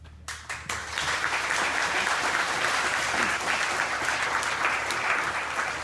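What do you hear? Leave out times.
Audience applauding.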